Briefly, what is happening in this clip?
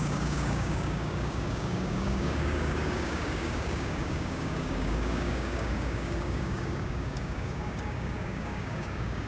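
Road traffic.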